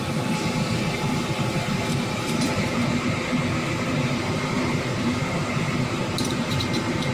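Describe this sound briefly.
Steady mechanical hum over a constant background din.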